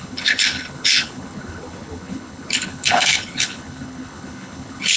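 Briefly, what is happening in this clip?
Loose glass, pearl and metal beads clicking and clinking against each other and a glass dish as fingers sort through them, in several short bursts of faint clicks.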